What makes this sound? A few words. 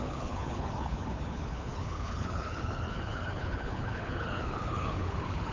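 siren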